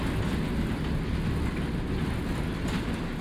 Rue Royale, Bruxelles, Belgique - Tram 93 binaural
Old model tram, lot of vibrating sounds.
Tech Note : SP-TFB-2 binaural microphones → Sony PCM-M10, listen with headphones.